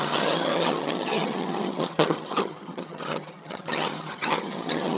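Traxxas Maxx RC monster truck running on pavement: its electric motor and drivetrain whirring with tyre noise, broken by several sharp ticks and knocks.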